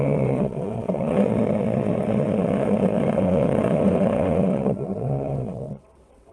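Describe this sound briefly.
The drive motor of a radio-controlled model push tug, heard from its onboard camera.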